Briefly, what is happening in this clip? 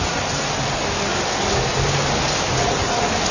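Heavy rain falling in a steady hiss.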